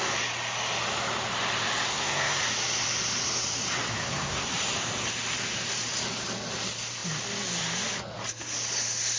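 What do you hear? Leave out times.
Air compressor: a loud, steady hiss of air over a low, even hum.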